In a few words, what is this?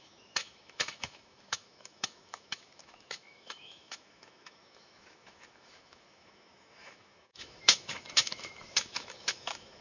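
knife chopping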